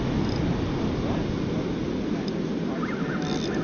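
Steady wind rumble on the microphone over the wash of breaking surf.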